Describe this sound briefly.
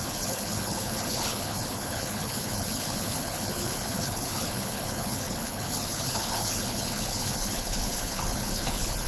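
Aubergine slices sizzling steadily in hot oil in a frying pan, with a spatula now and then moving and turning them.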